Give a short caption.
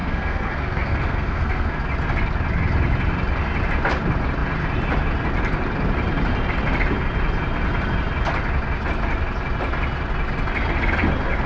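Voltas forklift's engine running steadily while the truck manoeuvres.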